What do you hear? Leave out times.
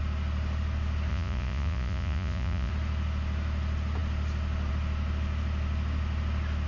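Ford F-150 PowerBoost's 3.5-litre twin-turbo V6 idling steadily after a remote cold start at about −21 °C, with the gas engine running to warm up before the truck drops into hybrid mode.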